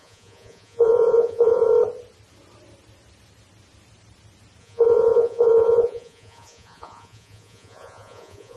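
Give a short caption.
WhatsApp outgoing-call ringback tone from a phone's speaker.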